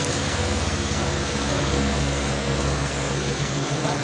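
Steady low mechanical hum under an even hiss, unchanging throughout.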